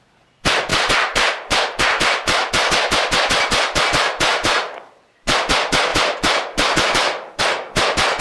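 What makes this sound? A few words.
rifle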